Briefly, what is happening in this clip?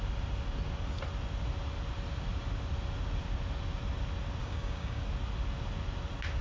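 Steady room noise: a low rumble with a faint steady hum.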